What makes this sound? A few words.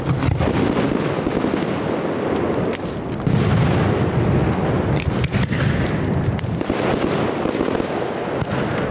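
fireworks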